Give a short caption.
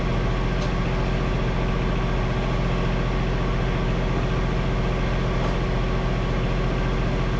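Bobcat MT100 mini skid steer's engine running steadily at an unchanging speed, with a few faint clicks.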